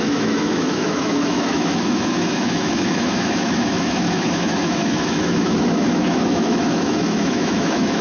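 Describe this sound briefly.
Steady industrial machinery noise, engine-like and continuous.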